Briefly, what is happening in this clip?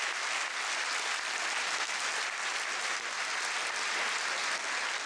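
Large audience applauding steadily.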